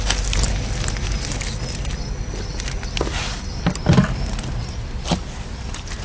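Footsteps and rustling on a grassy, leaf-strewn bank while a wet mesh keep net holding fish is handled, with scattered small clicks and one dull knock about four seconds in.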